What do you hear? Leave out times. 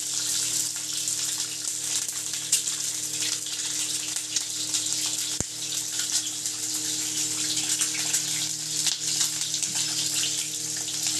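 Peeled hard-boiled eggs frying in hot oil in an aluminium kadhai: a steady sizzle with scattered pops and crackles.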